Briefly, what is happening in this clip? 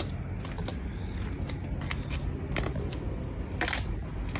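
Footsteps going down concrete stairs: irregular light clicks and scuffs of shoes on the treads.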